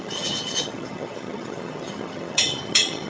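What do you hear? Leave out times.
Light metallic clinks and taps of metal hardware against the aluminium cylinder head of a Yamaha Towny engine during reassembly, coming in three scattered clusters. A faint steady hum sits underneath.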